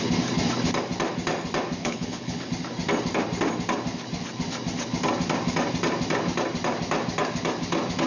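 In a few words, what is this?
power hammer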